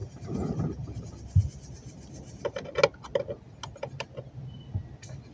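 Light metallic clicks and taps as hands adjust the tailstock of a micro lathe, with a quick cluster of ticks about two and a half to four seconds in.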